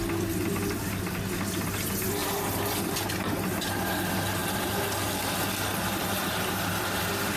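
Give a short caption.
Water from a salon basin's handheld shower spray running over hair and into the basin, a faint steady rush.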